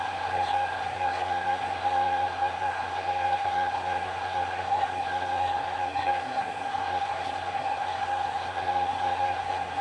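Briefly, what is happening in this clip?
A steady mechanical hum with a high whine runs throughout, the loudest sound. Over it, a hatching Australorp chick peeps faintly in several short runs of quick, high, falling cheeps.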